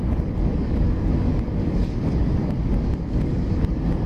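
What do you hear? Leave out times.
Steady roar of an Airbus A320's engines and airflow heard inside the cabin on final approach.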